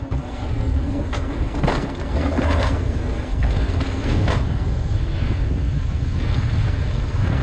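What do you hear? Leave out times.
Mountain bike riding fast down a dirt trail: tyres rolling over the ground and the bike rattling over bumps.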